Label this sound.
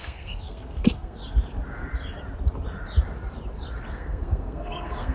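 birds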